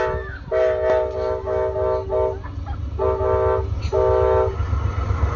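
Amtrak locomotive's multi-note air horn sounding a series of blasts, several of them short and in quick succession. Under the horn, the approaching train's rumble grows louder toward the end.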